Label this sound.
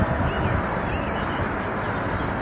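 wind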